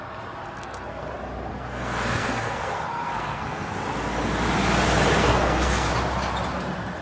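Road traffic passing close by: two vehicles go past, each rising and fading, the second one, about halfway through, louder and longer than the first.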